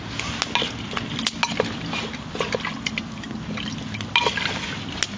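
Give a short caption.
Chopped vegetables and a utensil knocking in the metal pot of a Kazan pressure cooker as the vegetables go in: a dozen or so irregular sharp clicks and knocks.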